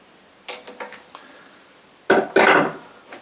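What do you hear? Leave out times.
Hand tools clicking and knocking against the carburettor and linkage of a small engine. There are a few light clicks.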